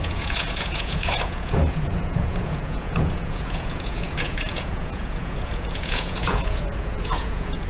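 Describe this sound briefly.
Garlic cloves being peeled by hand over a small stainless-steel bowl. The papery skins crackle and rustle, with scattered light clicks and taps as cloves and skins are handled against the bowl and board.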